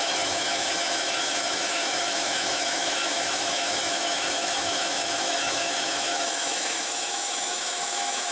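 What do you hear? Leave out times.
Electric bench belt sander running steadily while a steel knife blade is ground against its abrasive belt to shape the bevels.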